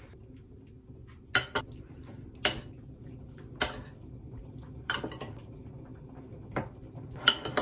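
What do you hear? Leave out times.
A metal spoon clinks against a ceramic bowl several times while mixing diced raw beef.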